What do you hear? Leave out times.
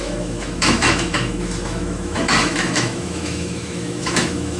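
Items being handled in an open refrigerator: a series of separate knocks and clatters as containers and a plastic egg tray are set on the fridge's shelves. A steady low hum runs underneath.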